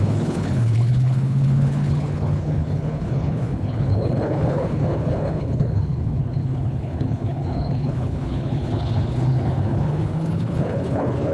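Several cars driving slowly past in a line, their engines running loud and steady with a deep note that steps in pitch as they pull away. A 1940 Ford coupe passes first and a Ford Mustang GT follows.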